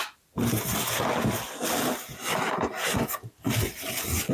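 Hands rummaging through packaging inside a cardboard box, making an irregular rustling and scraping with small knocks.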